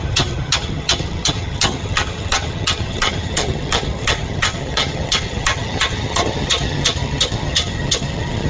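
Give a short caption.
A small body-repair hammer tapping on a Honda Civic FD's front fender, to knock out small dents left by stone hits.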